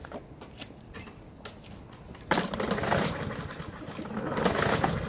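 A small motor starts abruptly about two seconds in and runs loud and unevenly, its level rising and falling.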